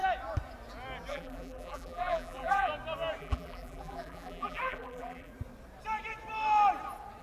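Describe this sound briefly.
Players shouting to each other across a soccer pitch, with ball kicks thudding now and then.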